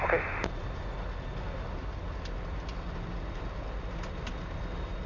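The Comco Ikarus C42C ultralight's engine and propeller running at low taxi power, heard from inside the cockpit as a steady low drone. A brief voice over the radio comes just after the start.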